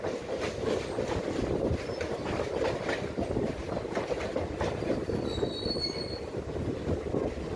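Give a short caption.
Moving passenger train heard from the open coach door.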